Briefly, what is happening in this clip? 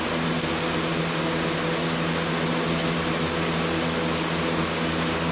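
Steady mechanical hum.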